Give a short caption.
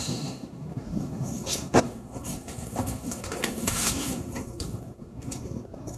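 Light scattered clicks and taps of a guinea pig's plastic exercise ball rolling and bumping on a tile floor.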